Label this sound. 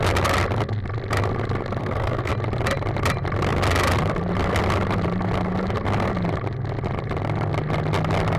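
rally car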